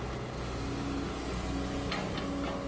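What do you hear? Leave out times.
SANY SY215C crawler excavator's diesel engine running steadily under working load, its note shifting as the machine swings and moves on a gravel pile. A few sharp clanks stand out.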